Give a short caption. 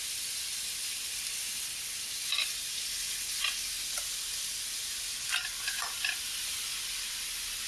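Chopped carrot, onion and celery frying in olive oil in a steel pan: a steady sizzling hiss with a few sharp pops and clicks.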